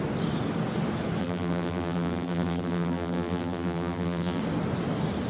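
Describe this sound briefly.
Steady low rumble of outdoor city ambience, with faint high bird chirps now and then.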